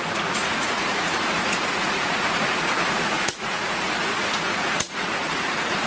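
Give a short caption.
Hand hammer striking a red-hot leaf-spring steel axe blade on a steel post anvil, in quick runs of sharp blows.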